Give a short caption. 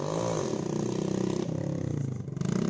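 Small Yamaha dirt bike engine revving as the bike rides toward the camera, its pitch rising and dropping several times.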